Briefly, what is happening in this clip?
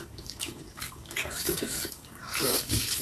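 Eating sounds: faint chewing and small mouth clicks.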